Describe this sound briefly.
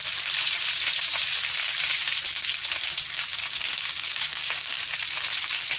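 Tomatillos, serrano chilis, garlic and onion sizzling in a frying pan.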